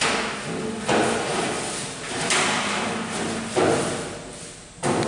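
Metal enclosure bars clanking and rattling: about five sharp metallic bangs a second or so apart, each ringing on in a large, echoing room.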